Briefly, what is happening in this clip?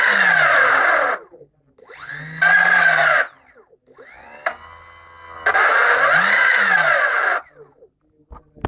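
Small brushless outrunner motor, no propeller fitted, spinning with a loud whine and a grinding edge that cuts in and out.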